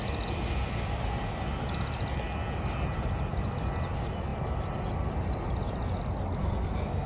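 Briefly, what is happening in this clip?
Small birds chirping and twittering over a steady low background rumble.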